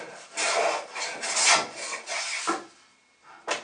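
A hand woodworking tool scraping across wood in a run of quick rasping strokes, then a pause and one short stroke near the end.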